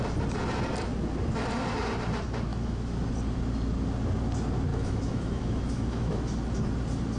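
Bombardier T1 subway train running at speed through a tunnel, heard from inside the car: a steady loud rumble of wheels on rail, with a brief rise in hiss about a half to two seconds in and scattered light clicks.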